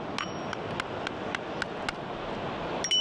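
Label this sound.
hammer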